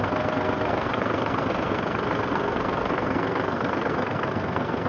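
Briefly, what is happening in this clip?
Vintage tractor diesel engines running steadily as the tractors drive past one after another.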